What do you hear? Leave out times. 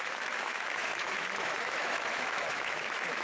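Sustained audience applause.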